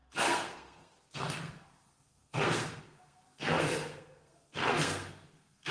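Handheld immersion blender pulsed in a small bowl of liquid: six short whirring bursts about a second apart, each starting suddenly and dying away quickly.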